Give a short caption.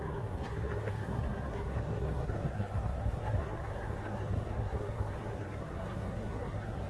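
Steady rushing and gurgling of river water moving along a shelf of ice at the bank, with a low rumble underneath and small irregular swells in level.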